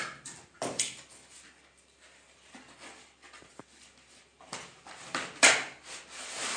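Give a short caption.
Cardboard tripod box being opened and handled: irregular scraping and rubbing of cardboard.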